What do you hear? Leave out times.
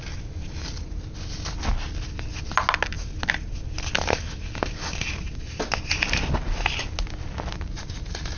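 Chunks of gym chalk being crushed and crumbled by hand in a bowl of chalk powder: irregular sharp crunches and crackles with soft powdery squeezing between them.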